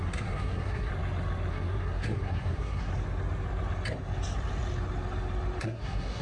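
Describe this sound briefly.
Heavy construction vehicle's diesel engine running steadily.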